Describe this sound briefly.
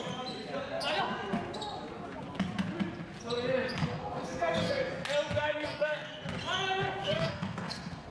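Basketball bouncing on a sports-hall floor during play, with players' and spectators' voices calling across the echoing hall.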